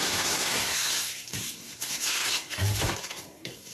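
Cardboard box and plastic-wrapped packages being handled: rustling and crinkling, with a couple of soft knocks about two and three seconds in.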